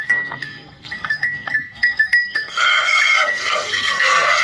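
Hand-milking a buffalo into an aluminium bucket: quick squirts of milk strike the metal pail, each with a short metallic ping. A little before the middle, a louder, steady hissing of the milk streams takes over.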